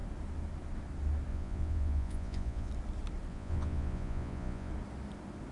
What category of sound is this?
Soundscapes > Indoors